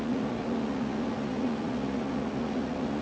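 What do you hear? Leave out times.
Breezemore 56-inch ceiling fan running just after being switched on and coming up to speed: a steady whoosh of moving air with a steady low hum.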